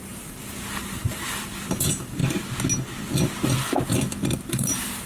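Small hard clicks and clinks of fly-tying tools being handled at the vise. The clicks come in a quick irregular run, starting about one and a half seconds in and lasting nearly to the end.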